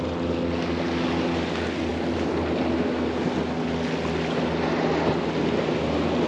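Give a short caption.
Sea waves washing against the shore.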